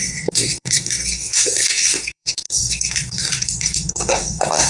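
Paper being folded and creased by hand: short scattered rustles and crinkles, with a louder rustle near the end.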